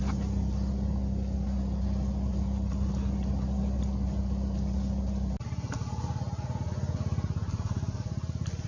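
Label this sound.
engine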